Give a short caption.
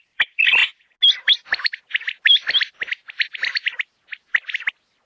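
Common quail calling: a continual run of short, sharp chirps, broken several times by runs of three to six clear, evenly spaced whistled notes.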